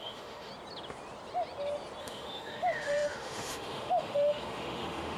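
Birds calling in floodplain woodland: a low two-note call, a short upswept note then a flatter lower one, repeated five times, over a faint chorus of high songbird chirps and trills.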